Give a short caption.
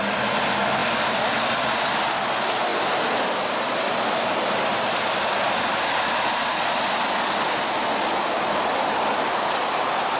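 Heavy diesel trucks passing on a wet highway: a loud, steady hiss of tyres and spray on the wet road.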